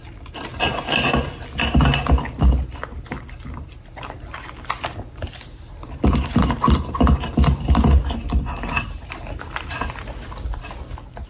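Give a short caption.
Samoyed licking and eating berries off a ceramic plate: wet licking and chewing.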